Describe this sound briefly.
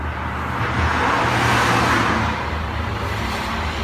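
A vehicle passing.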